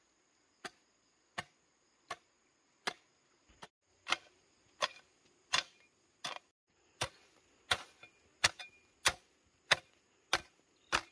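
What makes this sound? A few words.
hoe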